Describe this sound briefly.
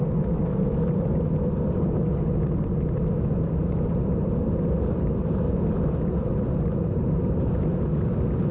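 Wind rushing over a bike-mounted GoPro camera's microphone during a fast road-bike descent: a loud, steady low rumble with no break.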